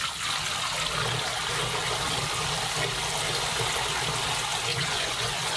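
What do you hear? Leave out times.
Kitchen tap running steadily into a bowl of water as salted young radish greens are rinsed.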